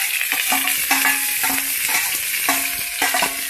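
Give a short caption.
Sliced onions sizzling as they fry in hot oil in an iron wok, stirred with a metal spatula that scrapes and clicks against the pan.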